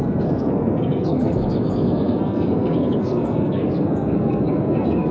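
Steady surf of small waves washing up a sandy beach, with many birds chirping in short high notes over it, the chirps coming thicker from about one and a half seconds in.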